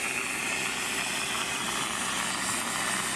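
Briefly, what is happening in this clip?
Road-marking machine running with the steady hiss of its hot spray-plastic spray gun laying a line.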